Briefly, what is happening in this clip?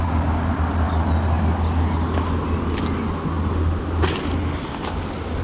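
Steady low rumble of distant road traffic.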